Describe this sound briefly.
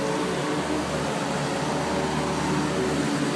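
Hitachi mini excavator's diesel engine running steadily with its hydraulics working, broken by a dozen or so sharp knocks scattered through.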